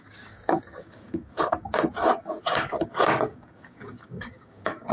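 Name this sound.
sewing machine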